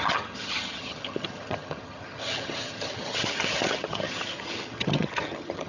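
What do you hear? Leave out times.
Handling noise.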